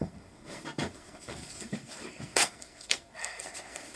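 Handling of a sheet of sandpaper: two brief, crisp crackles about two and a half and three seconds in, otherwise quiet.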